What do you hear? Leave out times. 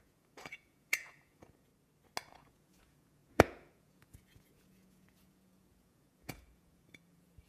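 Nails tapping on a small metal Vaseline tin, close to the microphone.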